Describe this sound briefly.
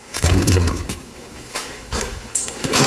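A cat pouncing at a moth: irregular thumps, scrabbling and rattling of its paws against the table and the window blinds.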